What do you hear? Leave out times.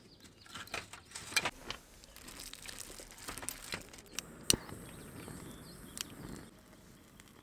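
Close handling noises: irregular crinkling, rustling and sharp clicks, as of gear or packaging being handled.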